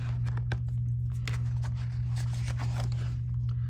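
Sheets of scrapbook paper being lifted and flipped through, with a few faint, scattered paper rustles and ticks over a steady low hum.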